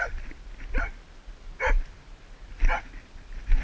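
A hunting dog barking repeatedly, about one bark a second, five barks in all.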